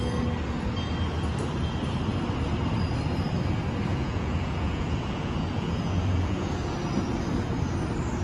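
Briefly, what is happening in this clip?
A Tri-Rail commuter train of bilevel coaches rolls past close by, making a steady heavy rumble of wheels on rail.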